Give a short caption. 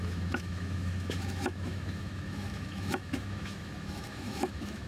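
Kitchen knife slicing garlic and lemongrass on a round wooden chopping block.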